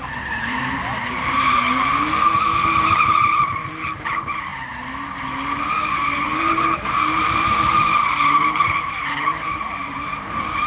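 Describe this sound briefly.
A car spinning doughnuts: the tyres squeal in a steady high two-tone squeal, while the engine revs rise and fall over and over beneath it.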